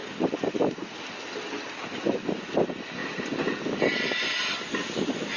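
Steel wheels of East Troy Electric Railroad interurban cars clacking over rail joints, in clusters of knocks every second or two as each truck passes, with a brief high squeal about four seconds in.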